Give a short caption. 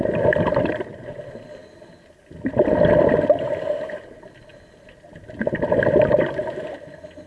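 A scuba diver's regulator exhaling, heard underwater.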